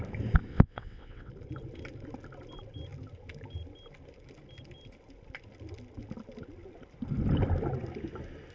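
Scuba diver's exhaled bubbles rushing out of the regulator, heard underwater, in two loud bursts: one at the start and another about seven seconds in. Between them the water is quieter, with a faint scatter of clicks and a single sharp click.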